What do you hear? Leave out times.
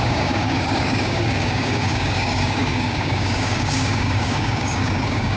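Komatsu bulldozer's diesel engine running steadily under load.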